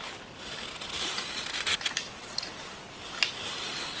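Knife blade shaving thin curls off a wooden stick to carve a feather stick: faint, repeated scraping strokes with a few sharp clicks.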